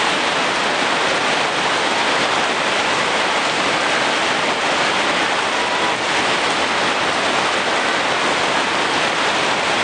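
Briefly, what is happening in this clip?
Steady rain falling on trees and leafy garden plants: a constant, even hiss that neither builds nor stops.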